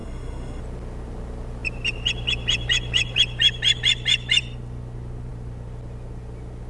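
Osprey calling: a quick series of about fifteen short, sharp whistled chirps, about five or six a second and growing louder, lasting nearly three seconds from about one and a half seconds in.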